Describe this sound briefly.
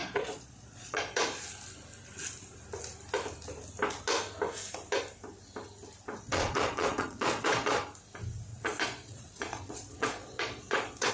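Fingers patting and pressing soft thalipeeth dough flat on a non-stick tawa.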